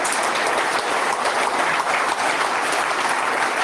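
Lecture-hall audience applauding steadily, a dense crackle of many hands clapping.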